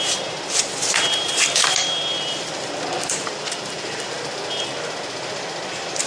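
Vinyl decal sticker and its paper backing sheet being handled and peeled apart by hand: scattered sharp crackles and ticks over a steady hiss.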